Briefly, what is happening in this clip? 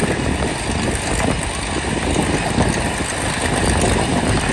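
Passenger train running along the track.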